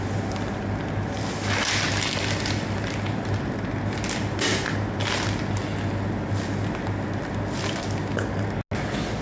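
Whipped cream being squeezed out of a piping bag into plastic cups, giving a few short soft squishing bursts over a steady low hum.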